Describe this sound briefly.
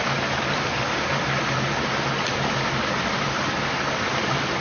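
Steady rush of flowing stream water, with a few small splashes as someone moves and reaches about in a waist-deep pool.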